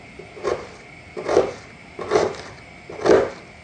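Kitchen knife cutting through a peeled onion onto a cutting board: four separate strokes a little under a second apart, the last one the loudest.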